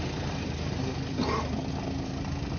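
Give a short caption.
Ferret Mk 2 scout car's Rolls-Royce B60 six-cylinder petrol engine running steadily as the car drives slowly.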